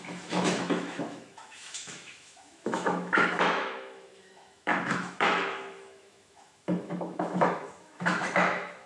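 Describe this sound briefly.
Metal bench dogs being set into the holes of an MFT-style worktop and handled on its surface.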